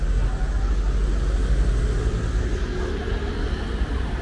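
A car's low engine rumble amid steady city street noise.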